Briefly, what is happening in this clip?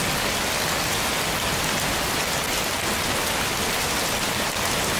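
Gentle, steady rain falling on the river and the ground.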